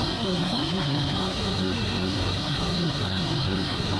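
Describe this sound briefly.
Vehicle engine running steadily while driving along a country road.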